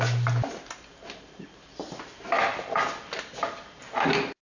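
A low steady hum that stops about half a second in, then a few sharp metal clinks and clatters as the hub nut and impact-wrench socket are handled at the wheel hub.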